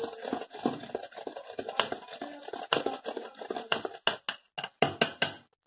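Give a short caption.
Hand whisk beating butter, powdered sugar and ghee in a glass bowl: quick, irregular clicks and scrapes of the whisk against the glass.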